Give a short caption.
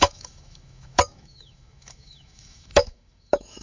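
Country chicken being chopped into pieces with a blade: five sharp chops.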